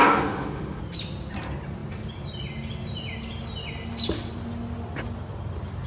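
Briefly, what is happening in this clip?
A songbird singing short phrases of quick downward-slurred whistled notes, repeated several times.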